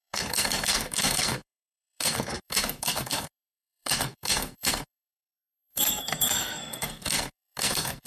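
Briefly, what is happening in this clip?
Sampled vintage typewriter keystrokes from a Mac typewriter-sound app, one sharp clack per key press, in quick bursts with short pauses between.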